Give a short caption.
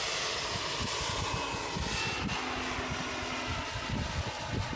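Small gas turbine engine of an Align T-Rex 700 model helicopter running with a steady high whistle, with a rushing sound from the machine that sweeps up and down in pitch as the helicopter lifts off and flies around.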